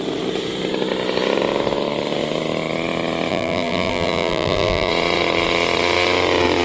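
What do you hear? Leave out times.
Timber 110 RC plane's motor and propeller whining overhead, the pitch rising and falling as it manoeuvres.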